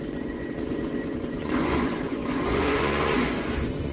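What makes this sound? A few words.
pole saw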